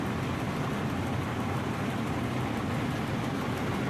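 Train running along the track, heard from the front of the train: a steady, even rumble with no distinct clicks or tones.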